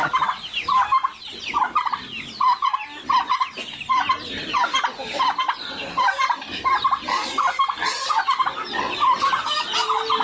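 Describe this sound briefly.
Domestic tom turkey gobbling over and over while in full strut display, with chickens and chicks calling around it.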